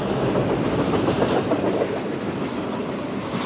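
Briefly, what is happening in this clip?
Double-stack intermodal container train rolling past: a steady rumble of well-car wheels on the rails with clickety-clack over the joints, and a few brief high wheel squeals.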